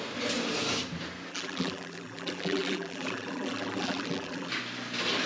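Heavy stone resin shower tray being lowered onto a concrete floor and shuffled into place, giving a series of knocks and scrapes about once a second. A steady low hum runs underneath.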